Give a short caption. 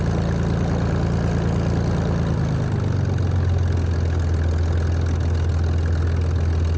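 Corvair air-cooled flat-six aircraft engine running on its first start, turning the propeller.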